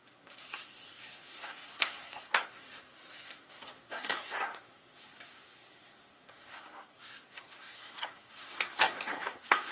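Pages of a picture book being turned and the book handled: scattered paper rustles and light knocks, busiest near the end.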